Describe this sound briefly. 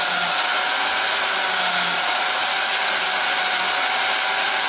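Stihl chainsaw running steadily at high speed as it cuts into a round log.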